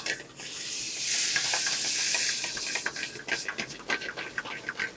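Red wine poured into a hot sauté pan of sautéed onions and garlic, hissing and sizzling for about two and a half seconds as the wine hits the hot metal. Then a spoon clicks and scrapes against the pan as the sauce is stirred.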